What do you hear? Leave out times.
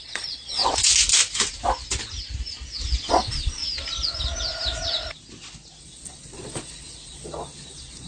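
Chickens clucking, with many small high peeps and scattered knocks.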